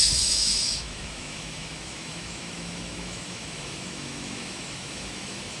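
Strong wind rushing through coconut palm fronds and tree leaves in a steady rustle, with a louder high hiss in the first second.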